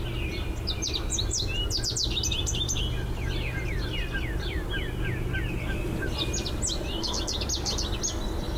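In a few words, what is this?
songbird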